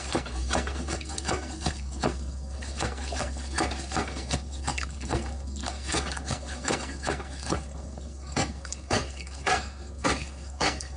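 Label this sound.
knocking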